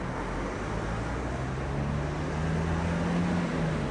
Fullmoon Nachtspaziergang Part IV
Fullmoon on Istanbul, walking uphill to Şişli passıng the mysterious empty blue skyskrapers, shadowing a bit of silence into the street.